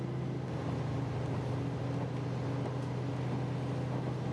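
KiHa 261 series diesel railcar running, heard from inside the passenger cabin: a steady low engine hum over the rumble of the train on the rails.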